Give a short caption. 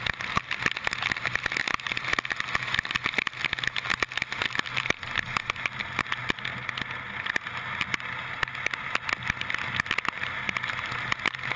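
Car driving on wet, flooded streets in heavy rain, heard from a camera mounted on its hood: a steady low engine hum under a dense hiss of tyre spray, wind and rain, with a constant crackle of raindrops striking the camera.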